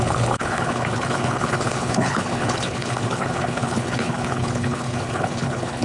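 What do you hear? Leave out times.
Chicken and vegetable pieces sizzling in an aluminium pot, with a few sharp knocks.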